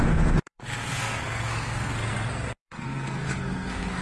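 Vehicle engine and road rumble heard from inside the cabin while driving. It cuts off suddenly about half a second in and is followed by a quieter steady low hum, broken by another brief dropout to silence near the end.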